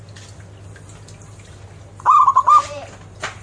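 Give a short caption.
Zebra dove (perkutut) singing.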